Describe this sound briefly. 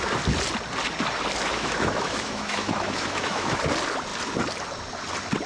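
Water splashing and sloshing around a kayak on a river, with frequent irregular splashes and knocks from paddling.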